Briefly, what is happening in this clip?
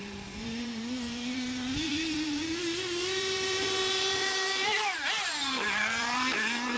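HPI Savage SS RC monster truck's 4.6 cc nitro engine revving up and down under the throttle and dropping back to idle, over and over.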